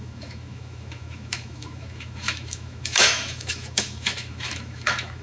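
Fingers picking open a perforated door on a cardboard Advent calendar: scattered small clicks and cardboard snaps, the sharpest about two and a half seconds in.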